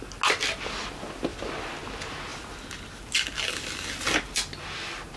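Pint ice cream carton being handled and opened: soft crinkling with a few sharp clicks of the lid and packaging.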